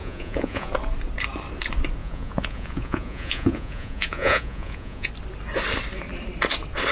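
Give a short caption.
A person eating durian.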